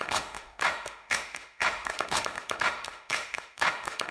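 Rhythmic hand claps in a percussive backing track, with a strong clap about twice a second and lighter hits in between.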